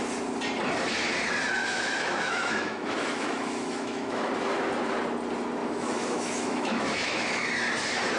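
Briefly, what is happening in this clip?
Mitchum-Schaefer diamond-weave semi-automatic wire weaving loom running: a steady mechanical clatter and hum.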